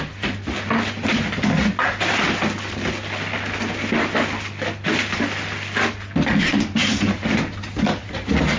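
Plastic wrapping crinkling and a cardboard box scraping and knocking as a wrapped printer is lifted out of its box and set down on a table: irregular rustling with a few sharper knocks.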